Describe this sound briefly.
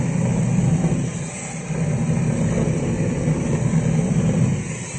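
Shotcrete being sprayed from a hose nozzle: a steady hiss over the low drone of the pumping machinery.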